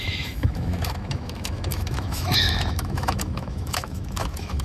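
Small plastic clicks and rattles as a wiring-harness connector and its braided loom are handled and pushed into the back of a dash-mounted climate control module. The connector seats without a clear latch click.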